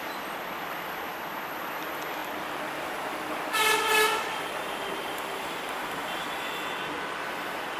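A locomotive horn sounds one short blast, under a second long, about halfway through. It plays over the steady rumble of an approaching EMD GT18LA-2 diesel-electric locomotive and its train.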